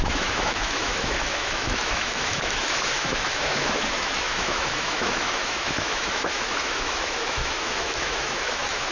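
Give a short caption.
Light rain: a steady hiss with a few sharp ticks scattered through it.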